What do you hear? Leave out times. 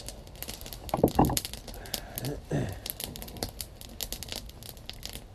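Delta Whiskey Farnhawk knife shaving feather-stick curls off a wooden stick: scraping strokes of the blade on the wood, coming in short irregular runs with pauses between.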